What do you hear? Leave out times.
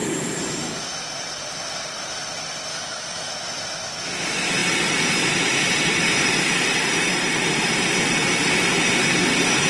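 F/A-18 Hornet jet engines running on a flightline: rushing exhaust noise with a high, steady turbine whine. The sound changes abruptly in level and pitch several times.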